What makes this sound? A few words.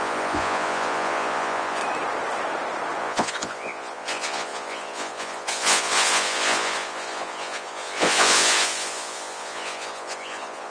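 cookware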